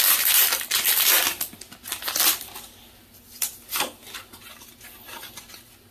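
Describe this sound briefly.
Foil wrapper of a Pokémon trading card booster pack crinkling and tearing as it is opened, in a run of crackly bursts.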